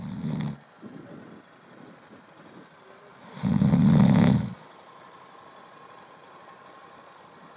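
A man snoring: two loud, rasping snores about four seconds apart, the second one louder.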